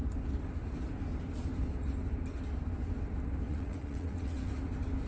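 A steady low rumble of background machinery, with a few faint clicks from a glass beaker of solution being swirled by hand.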